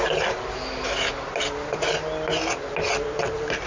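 Wooden spoon stirring a thick arugula and mustard sauce in a stone mortar: a few faint, irregular scrapes and taps of the spoon against the stone.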